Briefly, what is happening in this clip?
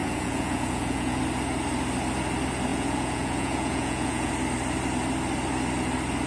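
Hamm HD 99 tandem road roller's diesel engine running steadily while it works, with a low drone.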